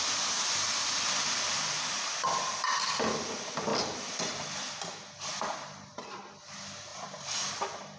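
Liquid poured into a hot frying pan of fried jackfruit seeds bursts into a loud sizzle that slowly dies down. A metal spoon stirring the pan clinks and scrapes against it several times.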